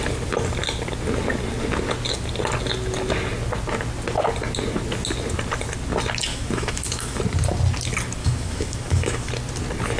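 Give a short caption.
Close-miked chewing and wet mouth clicks of someone eating soft tiramisu cake from a spoon, a steady run of small smacks and squishes.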